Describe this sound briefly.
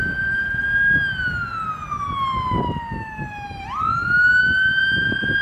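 Fire engine siren on a wail. Its pitch rises quickly, holds high.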